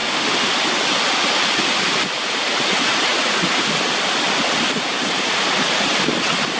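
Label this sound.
ambient noise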